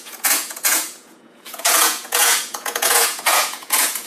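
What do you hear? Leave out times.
Small Milwaukee cordless impact hammering 10 mm skid plate bolts in short rattling bursts, a few quick hits on each bolt with short pauses between bolts. The bolts are being snugged to about 7 N·m.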